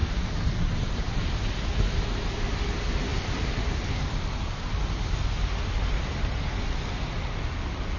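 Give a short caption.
Steady rain hissing over the low rumble of city street traffic, an even wash of noise with no single sound standing out.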